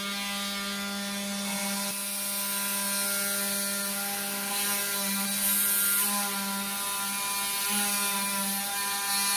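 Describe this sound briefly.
Powered oscillating bone saw on the surgical robot's arm running steadily, a continuous mechanical buzz, as bone cuts are made for a total knee replacement.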